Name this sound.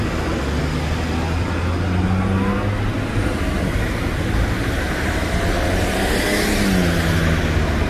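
car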